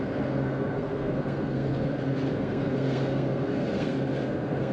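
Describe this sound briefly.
M35 deuce-and-a-half military truck running at a steady speed on the road: a constant diesel engine drone with tyre and drivetrain noise.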